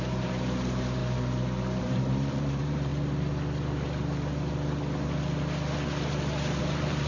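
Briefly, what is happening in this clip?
Boat's outboard motor running steadily under way through floodwater.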